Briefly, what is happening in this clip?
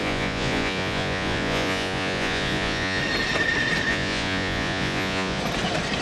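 A Durango & Silverton K-28 2-8-2 narrow-gauge steam locomotive working hard with a freight train.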